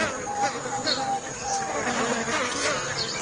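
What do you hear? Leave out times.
Bees buzzing at the entrance of a wooden hive, with individual bees flying in and out close by so the buzz keeps rising and falling in pitch.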